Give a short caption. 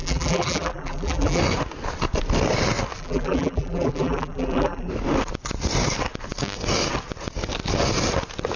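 Freezer frost crunching as it is bitten off and chewed, a dense, irregular run of crisp crunches.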